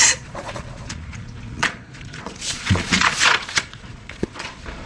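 A woman's breathless gasps and sobs in distress, with cloth and paper rustling and a single sharp tap about one and a half seconds in.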